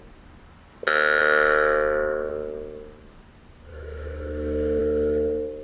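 Jaw harp playing slow, ringing notes. A sharp pluck about a second in rings on with bright overtones that fade over a couple of seconds, and later a softer tone with a low drone swells up and fades away.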